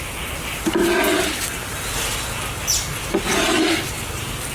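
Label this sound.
cutting board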